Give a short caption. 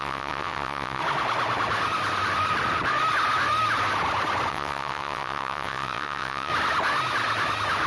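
Massed banks of aluminium horn loudspeakers on a sound-system competition rig, played at full volume: a loud warbling siren-like tone over a pulsing bass beat.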